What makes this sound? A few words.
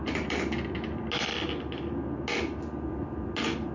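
marbles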